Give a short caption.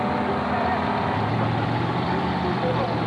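Drag race car engines revving and running at the strip, their pitch rising and falling.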